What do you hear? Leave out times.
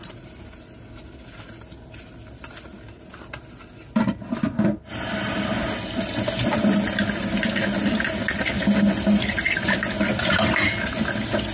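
A few knocks of dishes in a stainless-steel sink.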